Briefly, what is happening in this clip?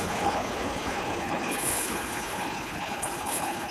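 GE Arrow III electric multiple-unit train pulling away and picking up speed, its traction motors whining in a slowly rising pitch over the rumble of the cars.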